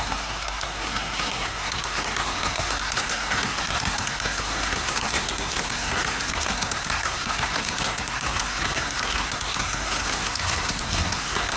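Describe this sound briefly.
HO scale model trains running on KATO Unitrack: an E5 Shinkansen set and a freight train of tank cars and container wagons roll past together. There is a steady rumble of wheels and motors with rapid, continuous clicking of the wheels over the track.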